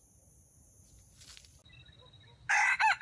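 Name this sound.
chicken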